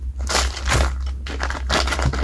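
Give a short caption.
Plastic M&M's snack bag crinkling in the hands, as a run of irregular crackles over a steady low hum.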